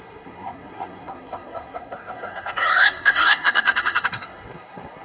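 Malabar grey hornbill calling: a series of short notes that speeds up and grows louder, rising into a rapid laughing run about three seconds in, then stopping a second and a half later.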